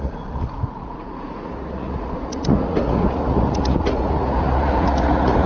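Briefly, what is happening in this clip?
Rushing wind on the microphone and tyre noise on asphalt, building steadily as an electric mountain bike accelerates in boost mode.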